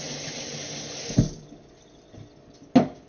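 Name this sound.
water tap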